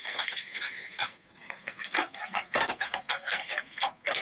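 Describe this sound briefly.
Plastic MRE ration packets being cut and torn open and handled, with crinkling and rustling of the packaging and small clicks and knocks of a knife and items against a metal tray.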